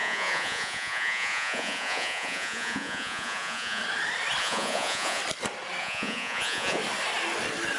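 Several radio-controlled UTV trucks racing, their electric motors whining, the pitch rising and falling with the throttle as they accelerate and slow. A short knock comes a little past halfway.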